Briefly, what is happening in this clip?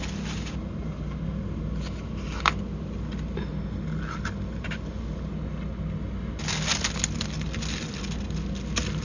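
Hands handling and rubbing thin artist tissue paper over an acrylic-inked gel printing plate.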